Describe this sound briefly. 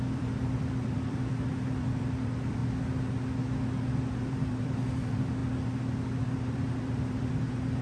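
A steady low hum over an even hiss, with no change in pitch or level: a machine running in the room.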